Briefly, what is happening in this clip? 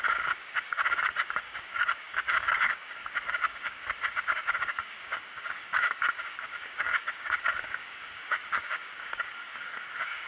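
Mountain bike rolling along a gravel path.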